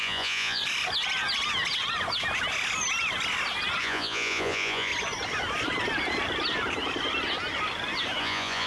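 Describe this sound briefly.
A dense chorus of many birds calling at once, a thick tangle of overlapping squawks and chirps.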